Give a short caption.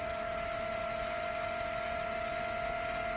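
Rekon 5 6S FPV quadcopter's motors and propellers whining at a steady pitch in cruise, heard from the onboard camera, with a steady rush of wind over the microphone.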